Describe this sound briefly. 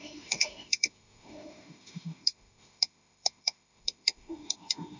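Computer mouse button clicking.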